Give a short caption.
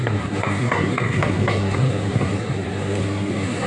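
Chinese cleaver chopping and slicing roast char siu on a thick round wooden chopping block: a run of irregular sharp knocks over a steady low hum and kitchen background noise.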